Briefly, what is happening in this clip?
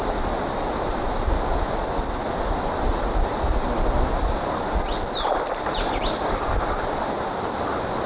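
Steady high-pitched insect chorus of crickets or cicadas, pulsing without a break.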